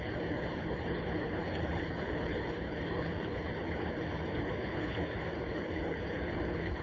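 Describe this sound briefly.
Steady rush of rain and road noise heard inside a car's cabin in a thunderstorm, even throughout with no sudden cracks or claps.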